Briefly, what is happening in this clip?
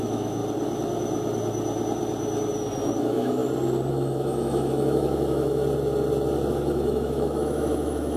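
Fishing boat's inboard engine running steadily under way.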